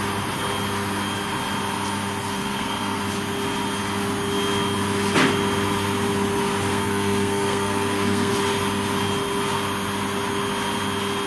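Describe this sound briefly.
Laser engraving machine running with a steady electrical hum and whir.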